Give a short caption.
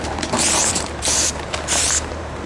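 Aerosol spray paint can with a fat cap spraying thick yellow paint in quick hissing strokes, one after another with short breaks, as the letters of a tag are written.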